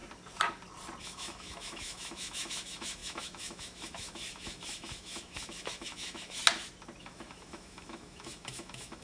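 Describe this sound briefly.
Paintbrush scrubbing acrylic paint onto paper in quick side-to-side strokes.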